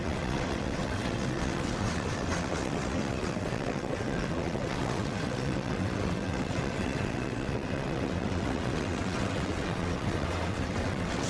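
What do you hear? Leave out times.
Loaded double-stack intermodal well cars rolling past at speed: a steady, loud rumble of steel wheels on rail with rapid clicking.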